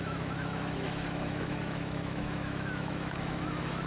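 Steady outdoor background hum with a few faint short chirps scattered through it.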